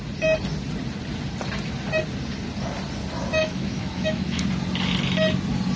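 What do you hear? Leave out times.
Handheld metal detector giving about seven short beeps at uneven intervals as its coil is swept through muddy water. It is set to respond to metal and gold, so each beep signals a target. A steady low hum runs underneath.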